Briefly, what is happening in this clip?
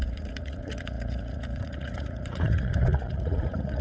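Underwater scuba breathing through a diver's regulator.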